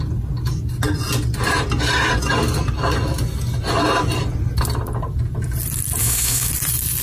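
Metal spoon rubbing and scraping against a nonstick frying pan as a lump of butter is pushed off it into warm olive oil. From about six seconds in, a faint steady sizzle as the butter starts to melt in the hot oil.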